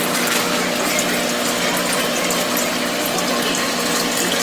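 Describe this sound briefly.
Reef aquarium refugium and its plumbing running: a steady rush of circulating water with an even, low pump hum beneath it.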